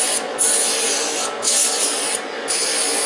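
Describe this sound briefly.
Aerosol spray can hissing in about six short bursts with brief pauses between them, sprayed down into the cylinder bores of an engine block.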